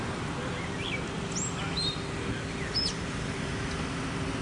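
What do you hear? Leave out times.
Roadside ambience.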